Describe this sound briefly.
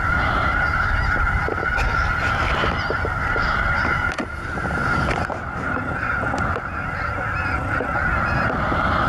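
A large flock of snow geese calling all at once, a continuous din of many overlapping honks, with a low rumble underneath.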